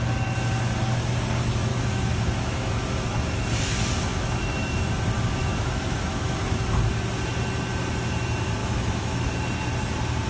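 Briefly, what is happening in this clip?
Fadal VMC-4020HT vertical machining center powered up, giving a steady low electrical hum.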